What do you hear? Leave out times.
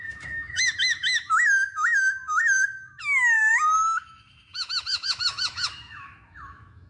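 Caged masked laughingthrush calling in loud bursts.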